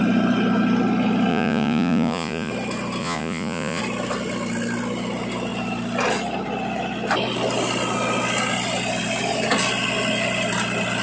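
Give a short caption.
Diesel engines of a JCB 3DX backhoe loader and a Mahindra tractor running steadily while the backhoe works.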